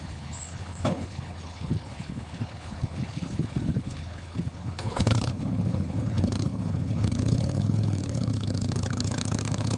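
Irregular knocks and crackles, then about halfway through a vehicle engine starts with a short burst, revs briefly up and down, and settles into a steady idle.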